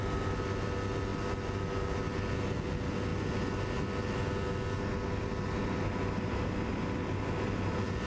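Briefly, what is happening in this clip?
Kawasaki Ninja 250R's parallel-twin engine held at high revs on a full-throttle top-speed run, a steady engine note over wind noise.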